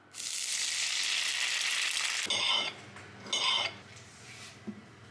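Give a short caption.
Breakfast being prepared: clinks and scrapes of dishes and cutlery and stirring.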